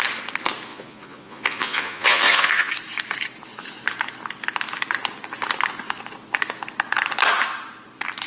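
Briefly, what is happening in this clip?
Kinder Joy egg being unwrapped by hand: the thin wrapper tearing and crinkling in irregular bursts, with plastic handling clicks as the egg and its toy capsule are opened.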